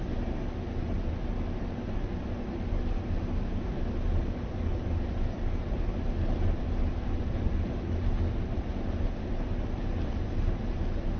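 Biogas-fuelled engine of a MAN Lion's City city bus running steadily under way, heard from the driver's seat as a deep rumble with a constant hum, mixed with tyre noise on the snow-covered road.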